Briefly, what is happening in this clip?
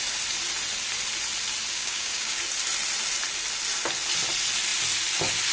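Raw minced pork sizzling in a hot non-stick frying pan.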